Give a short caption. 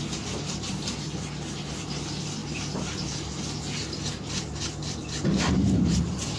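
A stiff brush dry-brushing paint over a rough, textured relief surface: a run of quick, scratchy rubbing strokes.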